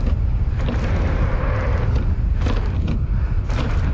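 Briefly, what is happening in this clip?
Wind buffeting the microphone over the rolling, rattling noise of a mountain bike riding down a dirt trail, with short knocks from bumps throughout.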